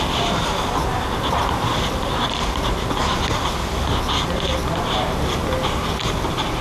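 Squeegee rubbing and scraping along a vinyl stripe graphic as it is pressed down onto a car's rear spoiler to push the air out, faint, with a few short ticks.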